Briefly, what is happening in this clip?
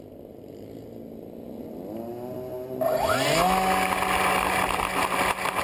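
Motor and propeller of a model Predator drone, heard from its onboard camera.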